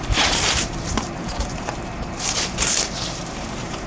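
Handling noise from a spool of PLA filament and its plastic wrapping: crackling rustles about half a second in and again about two and a half seconds in, with a few small clicks.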